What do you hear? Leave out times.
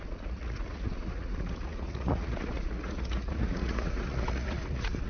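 Mountain bike riding downhill on rough trail: wind buffets the camera microphone in a steady low rumble, over the noise of tyres on dirt and many short knocks and rattles from the bike.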